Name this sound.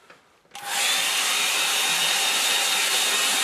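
hair dryer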